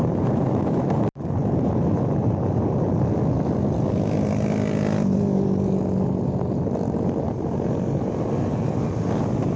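Motorcycles riding on the road, with heavy wind rush on the microphone over the engine noise. The sound drops out for a moment about a second in. A single motorcycle's engine note stands out for about a second and a half around the middle.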